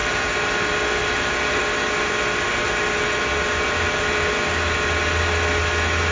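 Commodore 900 computer running, a steady hum with several steady tones. A few short clicks come near the end.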